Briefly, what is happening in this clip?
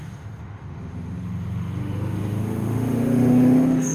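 Subaru Impreza WRX's turbocharged flat-four engine running as the car drives past on the track.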